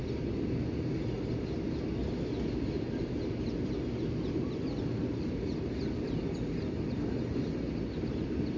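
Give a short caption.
Loaded freight train's wagons rolling past at a steady pace: a continuous low rumble and rattle of wheels on rail.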